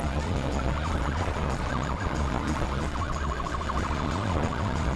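Police siren warbling rapidly up and down over the steady low running of a motorcycle engine.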